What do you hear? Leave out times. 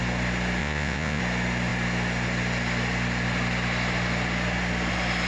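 Steady mechanical hum with an even hiss, unchanging throughout, like a running fan or ventilation unit.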